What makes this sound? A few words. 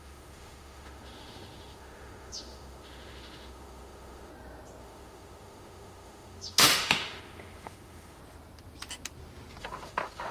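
air arrow launcher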